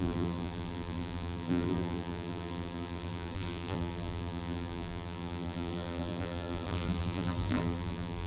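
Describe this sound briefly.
Semi-automatic single-head vacuum can seaming machine at work: a steady motor hum.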